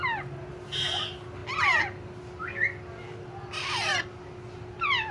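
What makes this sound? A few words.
parakeet chick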